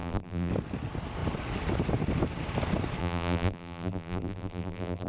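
Wind buffeting the microphone in a moving car, a fluttering rumble over road noise; it eases somewhat about three and a half seconds in.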